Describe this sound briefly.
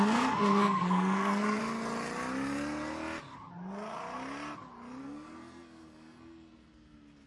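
Race car engine revving up and down, with tyre squeal.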